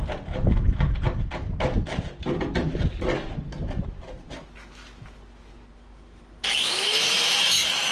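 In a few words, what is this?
angle grinder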